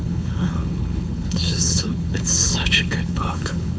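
A woman whispering, breathy and without voice, in short phrases starting about one and a half seconds in, over a low steady hum.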